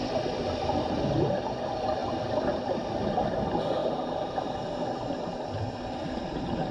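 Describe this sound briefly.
Underwater ambience picked up by a submerged camera: a steady, muffled rush of water noise, heaviest in the low end.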